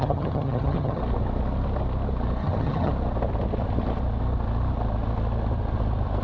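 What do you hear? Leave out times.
BMW R1200GS Adventure's boxer-twin engine running at a steady pace as the motorcycle rides a rocky dirt track, with tyre noise from the rough surface.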